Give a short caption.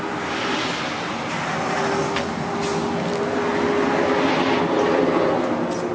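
A BMW K1300S's inline-four engine running while the bike stands parked.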